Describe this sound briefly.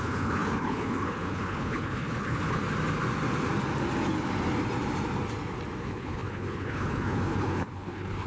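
Heavy diesel truck engines running as bitrem grain trucks with Volvo FH tractors drive past on a highway, with tyre and road noise swelling and fading with each pass.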